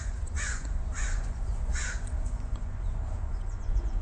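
A bird calling about four times in quick succession, about half a second apart, over the first two seconds, over a steady low hum.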